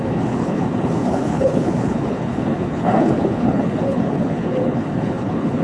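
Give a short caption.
Electric commuter train running at speed, heard from the front cab: a steady rumble of wheels and running gear.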